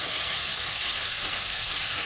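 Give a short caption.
Chopped vegetables sizzling in oil in a nonstick pan, stirred with a wooden spatula: a steady frying hiss with a couple of soft knocks of the spatula against the pan.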